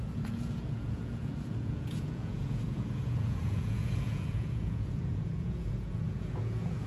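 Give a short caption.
A steady low rumble, with faint rubbing of a cloth being wiped over the motorcycle's metal parts.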